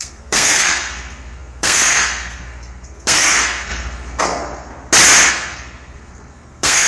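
Kriss Vector .45 ACP submachine gun fired in single shots: five loud reports spaced about one and a half seconds apart, each ringing out with the echo of an indoor range. Two fainter sharp cracks fall between them.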